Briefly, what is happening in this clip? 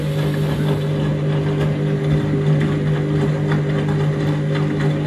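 Front-loading washing machine turning an overloaded, wet load in its drum: a steady motor hum with water and laundry splashing inside.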